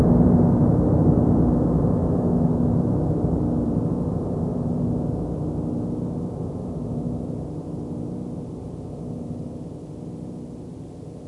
Sound effects > Other mechanisms, engines, machines
I built a Wien Bridge oscillator one day out of idleness and a craving for solder smoke. Then, I recorded it. Some of the transitional moments I found dramatic. I also felt reverb-dramatic, so I added a lot.